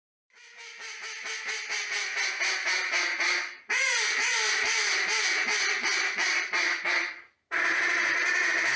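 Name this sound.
duck call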